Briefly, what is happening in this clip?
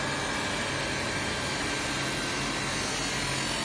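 Automatic stainless-steel tube mill line running: a steady, loud machine din from the motors and roll-forming stands, with a few held whining tones over it.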